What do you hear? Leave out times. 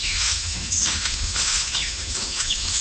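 Footsteps swishing through wet grass and undergrowth on a woodland trail, with birds chirping and calling throughout.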